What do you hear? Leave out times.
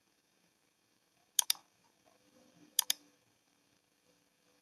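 Computer mouse button clicking.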